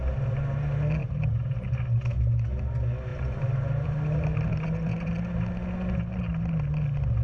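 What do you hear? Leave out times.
Racing car's engine heard from inside the cabin, revving up through the gears and easing off again several times as it is driven around a wet track, over a steady rumble of road and tyre noise with scattered light clicks.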